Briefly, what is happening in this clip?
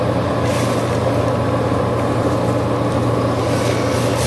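Steady low hum of running machinery with a few constant tones.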